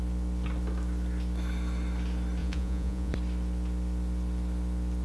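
Steady electrical mains hum, with a faint click about three seconds in.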